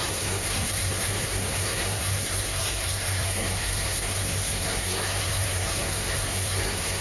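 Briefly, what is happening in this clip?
632-cubic-inch big-block Chevrolet V8 with a solid roller cam running on an engine dyno, settling to a steady low speed and holding there.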